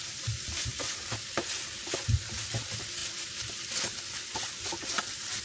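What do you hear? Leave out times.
Wooden spatula stirring soya chunks in masala in a non-stick frying pan: a steady sizzle of frying with frequent short scrapes and taps of the spatula against the pan.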